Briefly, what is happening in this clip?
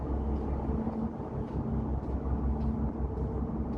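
Steady low drone of a cargo ship's engine under way, heard on the open side deck, with a steady hum and no change in pace. Faint light ticks of footsteps on the steel deck run through it.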